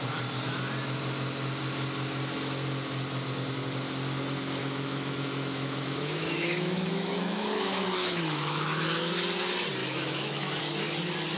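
Diesel drag trucks, one of them a Cummins-powered Dodge, idling steadily at the starting line, then launching about five and a half seconds in as engine pitch climbs and shifts. A high whistle rises as they pull away.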